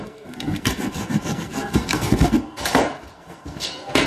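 Cardboard box being cut open: a blade scrapes through the packing tape along the seam, then the cardboard flaps are pulled open and rubbed, with several sharp snaps, the loudest near the end.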